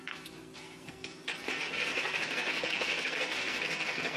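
An Oatly oat milk carton being handled, with a few light knocks and then a rapid, even, rhythmic noise over the last three seconds or so.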